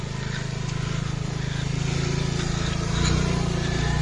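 A motor scooter's small engine running under load as it climbs a steep, muddy slope while being pushed. It is a steady hum that gets louder about three seconds in.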